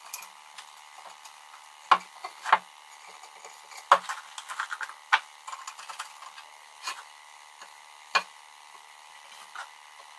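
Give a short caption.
Workshop handling sounds.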